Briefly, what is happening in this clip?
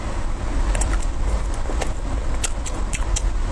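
Close-miked chewing and wet mouth clicks from eating soft steamed buns, with many short sharp clicks throughout over a steady low rumble.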